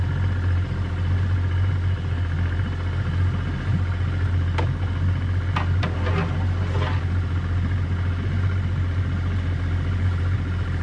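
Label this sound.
outboard motor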